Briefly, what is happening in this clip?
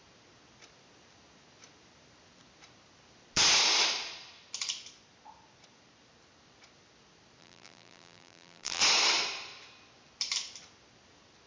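Two shots from a Heritage Rough Rider .22 single-action revolver firing Aguila Colibri powderless, primer-only rounds.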